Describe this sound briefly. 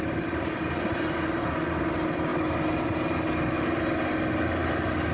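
Diesel farm tractors pulling loaded grain trailers driving past on the road, one after the other.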